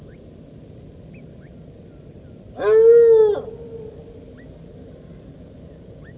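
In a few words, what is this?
jackal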